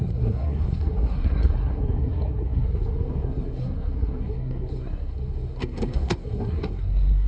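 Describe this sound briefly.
Car engine and road noise heard from inside the cabin while driving, a steady low drone.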